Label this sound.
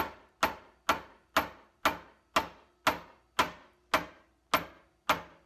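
lathe tool rest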